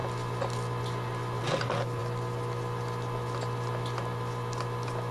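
Small screwdriver clicking and scraping faintly on the screws of a carburetor's diaphragm cover, a few light clicks with the clearest about one and a half seconds in, over a steady low electrical hum.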